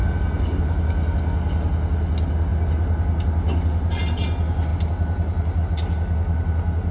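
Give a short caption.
Diesel locomotives running past at low speed: a steady deep engine rumble with clicks from the wheels over rail joints.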